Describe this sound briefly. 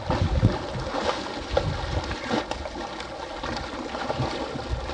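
Hooked redfish thrashing at the water's surface: a run of irregular splashes and slaps at no steady rhythm, over a faint steady hum.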